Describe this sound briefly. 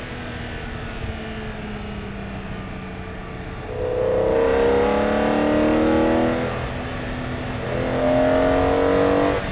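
BMW E46 M3's S54 straight-six breathing through an Eventuri carbon-fibre intake, heard from inside the cabin.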